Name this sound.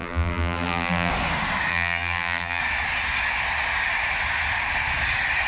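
train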